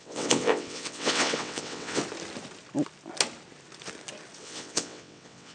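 Footsteps through forest brush: twigs snapping and crackling underfoot and branches brushing past, in an irregular run of snaps. The sharpest snaps come about three and four and a half seconds in, and it quiets near the end.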